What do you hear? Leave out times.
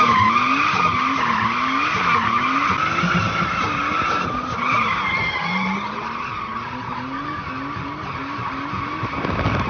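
A drift car sliding with its tyres squealing steadily, while the engine revs climb and fall again and again as the throttle is worked.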